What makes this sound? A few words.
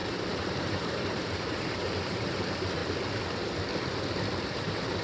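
waterfall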